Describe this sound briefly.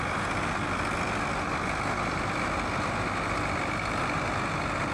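Claas Columbus combine harvester working in oats, its Zetor 4701 four-cylinder diesel engine running steadily under load together with the threshing machinery, with a constant whine over the engine.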